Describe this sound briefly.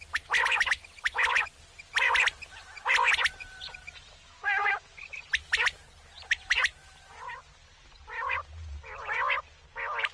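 Common quail calling: short notes repeated rapidly in runs, with brief pauses between the runs.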